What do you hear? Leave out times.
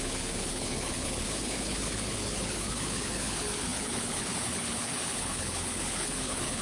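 Water from an indoor waterfall pouring down a stone wall: a steady, even rushing hiss.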